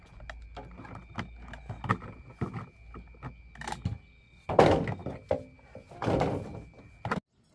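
Scattered wooden knocks and thuds of bamboo being handled and cut, with two louder rustling crashes about four and a half and six seconds in. The sound cuts off abruptly shortly before the end.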